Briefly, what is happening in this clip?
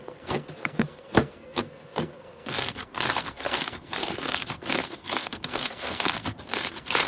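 Thick slime being kneaded and squeezed by hand in a bowl, giving rapid irregular sticky pops and clicks.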